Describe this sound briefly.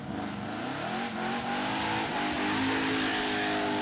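ZZ572 big-block V8 in a GMC pickup accelerating hard, its pitch climbing and dropping back at each gear change, several times over.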